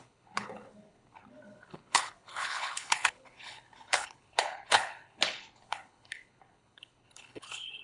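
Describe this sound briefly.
Small neodymium magnet balls clicking sharply as they snap onto each other, in quick runs of clicks.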